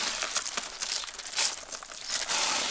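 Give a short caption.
Sunflower seeds being rubbed by hand out of dried sunflower heads: a continuous dry crackling rustle of seeds and husk, full of small clicks.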